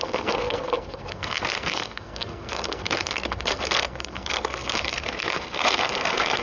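Bag crinkling as roasted, salted macadamia nuts are shaken out of it, the nuts dropping onto a wooden cutting board in scattered clicks and small clatters.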